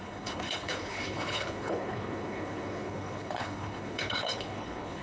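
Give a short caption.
Metal kokoreç skewers knocking and clinking against a stainless steel tray as the cooked rolls are handled, in a string of sharp metallic clinks. A steady low hum runs underneath.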